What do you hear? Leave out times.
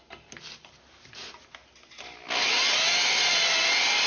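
Electric drill boring into a metal mounting plate with a dull, cheap twist bit.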